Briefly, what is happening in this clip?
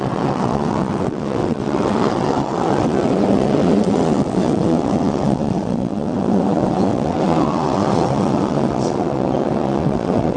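Road traffic on a bridge: a steady wash of tyre and engine noise with a low engine hum, as a container lorry passes close by.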